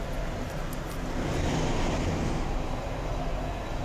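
Steady low rumbling background noise with no speech, swelling briefly about two seconds in.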